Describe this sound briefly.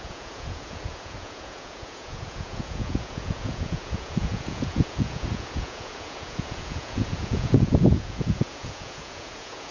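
Wind gusting on the microphone: irregular low buffeting in bursts over a steady outdoor hiss.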